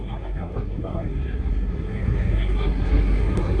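Low engine rumble of a red C5 Chevrolet Corvette's V8 as the car rolls slowly past, growing louder toward the end, with faint voices from the crowd in the background.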